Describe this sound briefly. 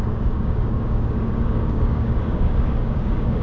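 Porsche Boxster engine running steadily at cruising speed, with tyre and road noise, heard from inside the cabin.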